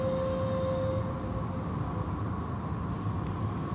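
Automatic car-wash tunnel heard from inside the car: a steady rumble of wash machinery and water spray on the windshield. A steady whine fades out about one and a half seconds in.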